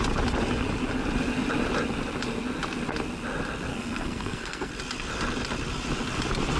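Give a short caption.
Mountain bike riding down a rough dirt trail: continuous tyre noise with frequent knocks and rattles from bumps, over a steady low hum.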